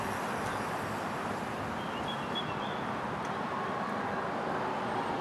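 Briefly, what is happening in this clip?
Steady outdoor city traffic noise, an even rumble and hiss.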